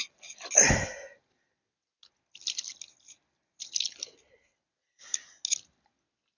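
A carp flapping and slapping on a wet unhooking mat while being held down: a few sharp wet clicks, one louder slap about half a second in, then faint rustling and scuffing.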